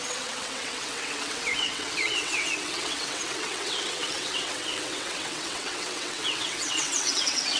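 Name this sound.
rain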